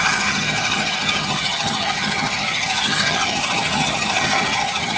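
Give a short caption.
Belt grinder running with a steady hiss from its abrasive belt.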